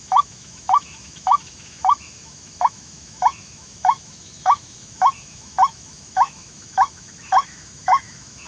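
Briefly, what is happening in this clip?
White-breasted waterhen calling.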